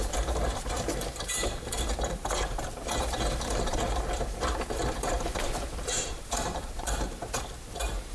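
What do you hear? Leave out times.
Light scattered clicks and taps of small metal parts, nuts, bolts and the steel bracket, being handled and fitted by gloved hands as a clutch band brake is assembled on a workbench.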